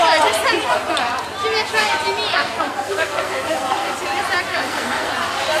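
Background chatter of several voices, with a steady low hum underneath.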